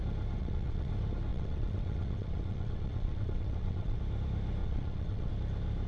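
Cessna 172R's four-cylinder Lycoming engine and propeller idling while the plane taxis: a steady, even low drone.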